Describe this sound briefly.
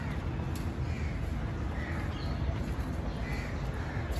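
Birds calling now and then, short calls scattered through, over a steady low rumble.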